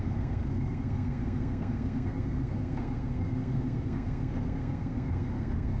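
Low, steady rumble inside a car cabin, with most of the sound in the bass and little above it.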